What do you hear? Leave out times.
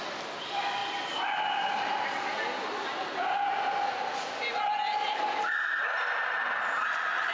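A dog whining.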